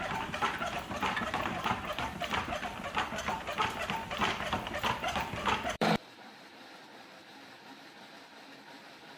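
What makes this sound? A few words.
dog treadmill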